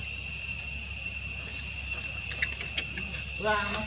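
Steady outdoor insect chorus: a high-pitched drone at several fixed pitches throughout. A few faint clicks, and a brief voice near the end.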